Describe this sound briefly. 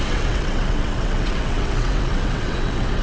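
Street traffic noise with a truck's engine rumbling steadily.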